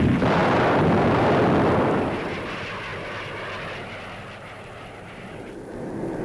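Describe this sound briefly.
Sonic boom from a de Havilland DH.110 jet fighter diving faster than sound.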